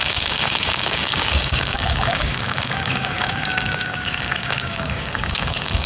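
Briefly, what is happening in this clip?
An egg frying in oil in a cast iron pan, spitting and crackling.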